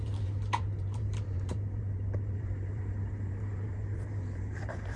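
Steady low hum of room ventilation in a capsule-hotel sleeping floor, with a few light clicks about a second in and again near the end.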